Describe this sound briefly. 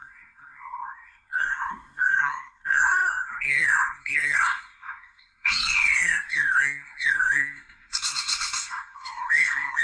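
Black-throated laughingthrush (poksay hongkong) singing: a long, varied run of loud, clear whistled notes in quick swooping and arching phrases, mixed with harsh chattering calls.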